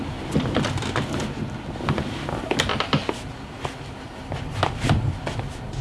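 Soft footsteps and rustling from a person in pajamas getting up and walking across a bedroom floor: irregular light clicks and scuffs over a steady low hum.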